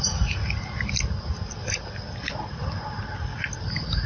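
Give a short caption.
A long-tailed macaque biting and chewing ripe papaya flesh close up, with irregular soft wet clicks and smacks.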